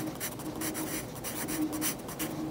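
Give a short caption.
Pencil writing by hand on a paper worksheet: a faint, irregular run of short strokes as words are written out.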